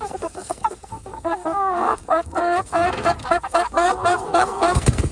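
A flock of young brown laying hens clucking, with many short calls overlapping and crowding together from about one and a half seconds in. There is a low thump near the end.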